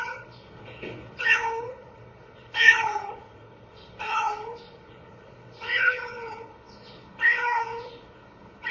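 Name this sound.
cat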